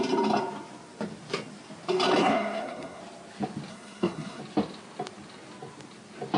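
Clatter and scraping of a spatula against a large aluminium rice-cooker pot as cooked rice is stirred and fluffed: a series of sharp knocks, with one louder, longer grating sound about two seconds in.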